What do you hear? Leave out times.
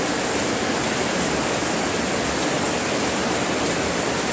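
Steady monsoon rain, a dense even hiss without breaks, with a thin high steady tone over it.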